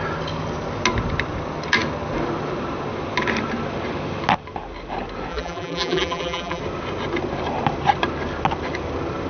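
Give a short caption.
Scattered sharp clicks and light knocks of metal tools and parts being handled at a lathe, over a faint low hum.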